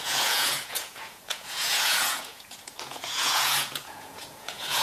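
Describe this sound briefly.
Rotary cutter rolling through folded layers of fabric on a cutting mat.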